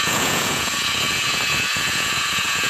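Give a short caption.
Makita M9513B angle grinder with a diamond blade cutting tile.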